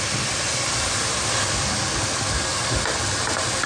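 Biryani masala sizzling in hot oil in a steel pot as yogurt is tipped in: a steady hiss, with a few light clicks near the end.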